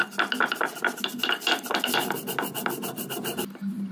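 Stone roller rubbed fast back and forth on a flat grinding stone (sil-nora), crushing ginger and radhuni seeds into a paste, with quick gritty scraping strokes. The grinding stops near the end.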